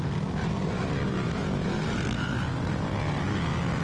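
Several motocross dirt bike engines running together around the track, loud and steady, their pitch rising and falling as the riders rev and ease off.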